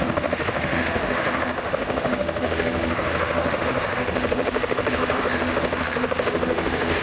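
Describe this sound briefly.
Bell 505 Jet Ranger X helicopter, its single turboshaft engine and two-blade main rotor running at flight speed and lifting off close by, with a high turbine whine over the rapid beat of the rotor.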